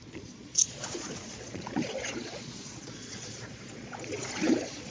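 Sit-on-top kayak paddled on the sea: the paddle blades dip and splash in the water, with a sharp knock about a second in.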